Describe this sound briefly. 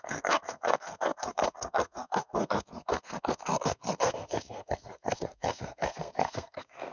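Snap-off utility knife blade cutting along the seam between a Nike Zoom GT Cut 2 basketball shoe's knit upper and its foam midsole.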